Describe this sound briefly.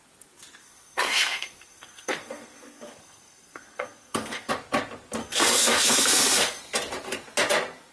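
Cordless drill-driver running in several short bursts as it backs screws out of a hot plate's sheet-metal base plate, with pauses and short knocks between the runs.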